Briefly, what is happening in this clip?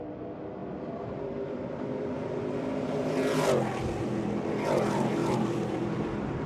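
Stadium Super Trucks' V8 engines racing, their pitch rising and falling as the drivers work through the revs.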